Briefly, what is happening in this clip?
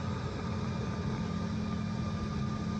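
Cabin noise of a CRJ-700 regional jet taxiing.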